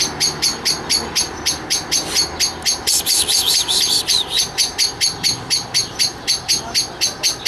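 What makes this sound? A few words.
chirping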